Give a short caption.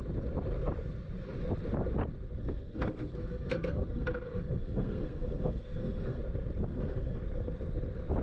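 Strong wind buffeting the microphone on a small boat in choppy water, a steady deep rumble broken by irregular knocks and slaps.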